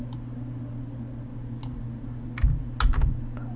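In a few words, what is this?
computer keyboard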